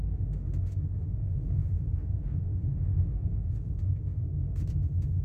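Car driving on a paved street, heard from inside the cabin: a steady low rumble of engine and tyre noise, with a few faint clicks.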